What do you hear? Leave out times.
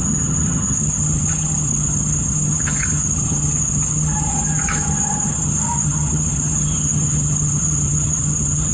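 Steady high-pitched chorus of crickets.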